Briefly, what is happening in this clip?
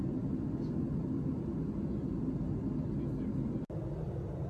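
Steady cabin noise of a Boeing 737-700 airliner in flight, heard at a window seat over the wing: a loud, even rush of airflow over the CFM56 engine drone.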